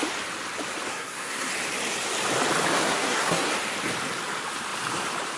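A steady rush of ocean surf, swelling and ebbing about every three seconds.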